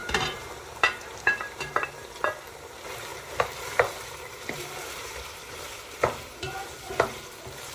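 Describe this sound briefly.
Diced chicken sizzling steadily in hot oil in a nonstick pot, stirred with a wooden spoon through chopped onion and green chillies.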